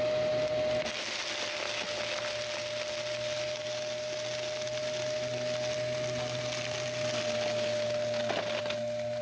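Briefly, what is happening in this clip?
Vacuum cleaner running with a steady motor whine while sucking up crunchy debris, which crackles and rattles densely through it.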